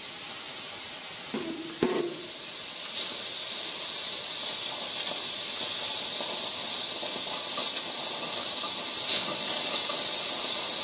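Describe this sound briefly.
Coal-fired gauge 1 live-steam model locomotive hissing steam as a valve lever in the cab is opened.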